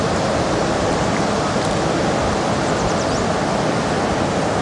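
Steady rushing of river water tumbling through the whitewater below a dam spillway.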